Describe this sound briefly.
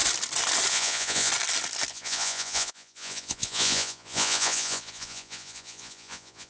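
Kitchen food-preparation handling sounds.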